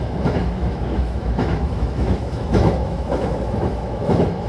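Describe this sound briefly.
Hankyu commuter train running, heard from inside the car.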